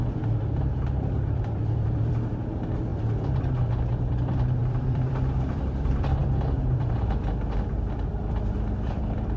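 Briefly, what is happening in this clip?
A franchised city bus's engine and drivetrain running under way, heard from inside the passenger cabin.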